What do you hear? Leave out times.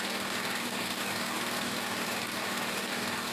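Westwood garden tractor's engine idling steadily.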